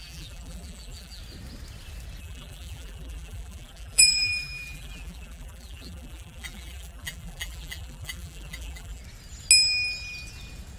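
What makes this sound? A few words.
ding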